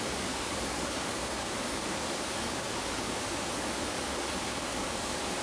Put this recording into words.
The sound of waterfall, Zoom H2n MS+XY +Spatial audio